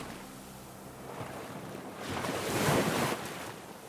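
Ocean surf: a wave washes in, swelling to its loudest about two to three seconds in and then fading.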